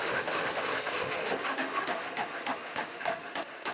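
Power hammer running and pounding a red-hot steel blank held in tongs, a steady beat of about three blows a second. The blows turn sharper and more distinct about halfway through.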